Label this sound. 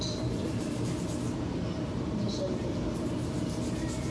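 nail brush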